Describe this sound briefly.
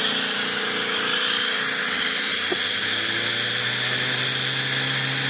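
Homemade five-rotor micro Tesla turbine spinning up on compressed air: a steady high whine mixed with the hiss of air rushing through it, coming on abruptly.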